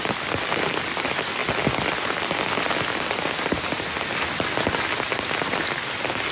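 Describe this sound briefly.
Rain falling, a steady hiss with many irregular sharp taps of drops landing.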